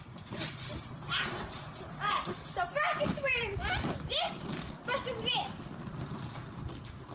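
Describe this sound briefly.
Children's voices calling out and squealing as they play on a backyard trampoline, with a few sharp knocks among them.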